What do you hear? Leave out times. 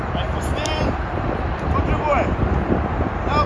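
Indistinct voices with occasional short thuds of a soccer ball being struck during dribbling on artificial turf, over a low rumble that comes and goes.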